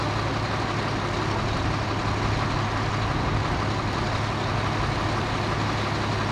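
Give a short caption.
Large fire-engine diesel engine running steadily: a constant low hum under a broad, even rushing noise.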